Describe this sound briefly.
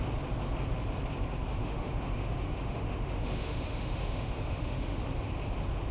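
TCDD diesel locomotives idling at a station platform: a steady, loud, low engine rumble.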